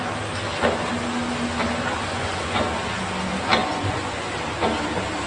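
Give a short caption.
Sweet potato chunks frying in oil and melted sugar in a stainless steel wok, a steady sizzle.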